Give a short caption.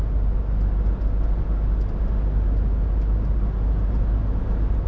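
Scania R450 articulated lorry under way, its 13-litre straight-six diesel giving a steady low drone under continuous road noise.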